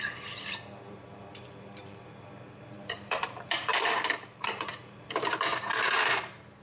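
Chopsticks stirring and tapping in a non-stick frying pan of heating oil, then a run of loud scraping, rustling handling noises from about three to six seconds in. The oil is not yet hot enough to sizzle.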